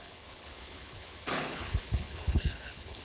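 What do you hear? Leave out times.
Low steady hum from the microphone line.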